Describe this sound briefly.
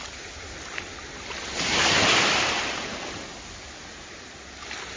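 Small sea waves washing in on a shallow sandy shore.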